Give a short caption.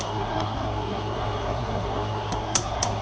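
Steady low mechanical hum.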